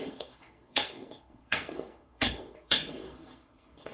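Rolling pin working yeast dough on a silicone mat: five short knocks with the strokes, about half a second to a second apart, each fading quickly.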